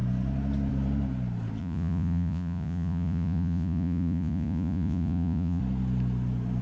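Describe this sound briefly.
Ford GT's twin-turbo 3.5-litre V6 running at low revs as the car is driven slowly off a trailer ramp.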